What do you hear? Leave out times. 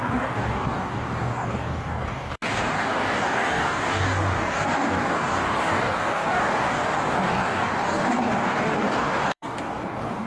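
Steady road traffic noise of cars passing, with low engine hum early on.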